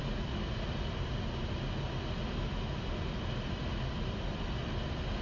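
Steady rushing noise of airflow and engines on the flight deck of a Boeing 737 MAX on short final approach, with a faint steady high tone above it.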